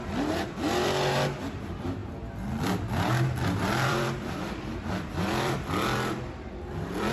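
El Toro Loco monster truck's supercharged V8 revving hard in quick repeated bursts, its pitch climbing and dropping again and again as the throttle is worked over the jumps and into a wheelie.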